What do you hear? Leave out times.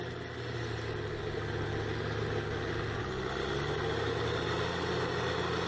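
Tractor diesel engines run steadily under load, pulling tillage implements through a flooded paddy field.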